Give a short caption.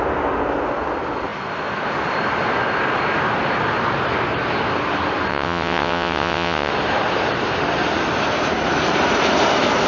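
Jet airliner's turbofan engines passing low overhead on final approach.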